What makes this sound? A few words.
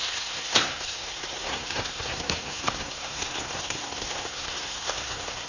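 frying food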